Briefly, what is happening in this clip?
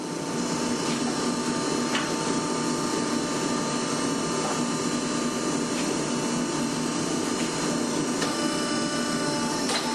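Hydraulic forging press running steadily.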